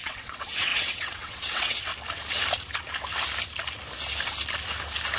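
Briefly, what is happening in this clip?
Water being bailed by hand from a shallow muddy pool with a basin.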